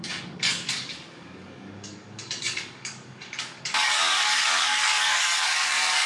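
A hand ratchet clicking in short strokes on a skid-plate bolt, then a cordless power tool starts about three and a half seconds in and runs steadily at one speed, driving the fastener.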